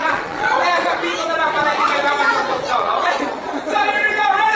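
Many people talking at once: loud overlapping chatter.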